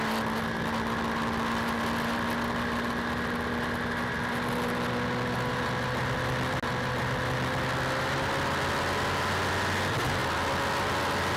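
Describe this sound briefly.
Suzuki Hayabusa 1300 inline-four motorcycle engine, heard onboard the race car it powers, running hard on track. Its pitch climbs and falls with the gear changes.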